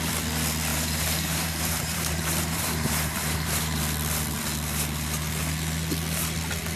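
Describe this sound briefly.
An engine running steadily at idle with an even low hum.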